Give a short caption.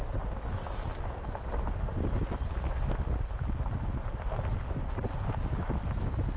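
Wind buffeting the microphone: a heavy, gusting low rumble that swells and eases.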